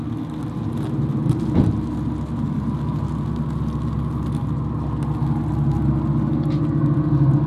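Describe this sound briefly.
Audi e-tron GT moving slowly at low speed, giving a steady low electric hum made of several held tones.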